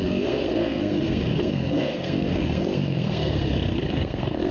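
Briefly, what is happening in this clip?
KTM 350 four-stroke single-cylinder dirt-bike engine heard up close from the bike itself, revving hard and backing off over and over as the rider accelerates and brakes around a dirt track.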